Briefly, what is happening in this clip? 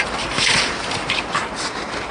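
Dry snow crunching: sharp, irregular crunches, some coming in quick clusters.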